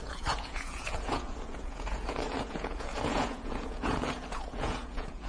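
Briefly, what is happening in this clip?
Frozen shaved ice being bitten and chewed close to the microphone: a dense, rapid run of loud crunches and cracks as the icy chunks break between the teeth, over a steady low hum.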